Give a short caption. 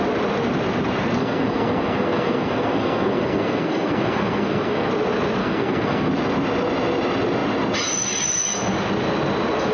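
A Trenord ATR 115 diesel railcar running past over the level crossing.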